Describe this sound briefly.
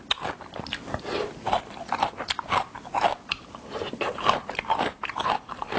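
Close-miked, continuous chewing of spicy whelk and somen noodle salad (golbaengi somyeon muchim). The bites are wet and crunchy, with many small clicks and smacks one after another.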